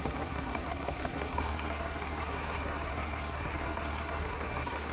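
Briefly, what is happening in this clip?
Diesel engine of a Cat 320D2 excavator idling steadily, heard up close in the open engine bay.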